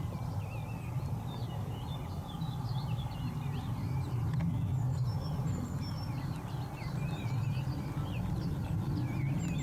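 Songbirds singing: many short chirps and warbling phrases throughout, over a low, steady rumble.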